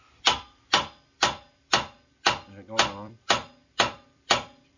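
Steady hammer blows on steel, about two a second, each with a short metallic ring. They are knocking a seized pressure-washer pump's remains off the crankshaft of a Honda GX390 engine.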